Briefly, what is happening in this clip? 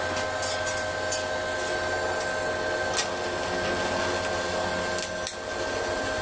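TIG welding on a metal guard plate: a steady electrical buzz from the arc and welding machine over a low hum.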